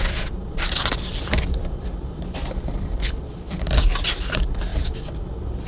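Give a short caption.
Pages of a photobook being turned and smoothed by hand.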